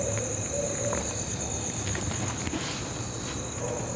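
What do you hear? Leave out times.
Steady, high-pitched chorus of night insects, crickets, with a few faint clicks.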